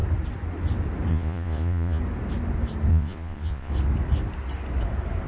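Ratchet wrench clicking steadily, about two and a half clicks a second for some five seconds, as a 13 mm socket on an extension and flexible joint backs out the last bolt of the poppet valve cover on a Mercury two-stroke outboard.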